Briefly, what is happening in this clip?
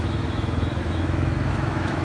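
Steady low rumble of motor vehicle engines, road traffic running nearby.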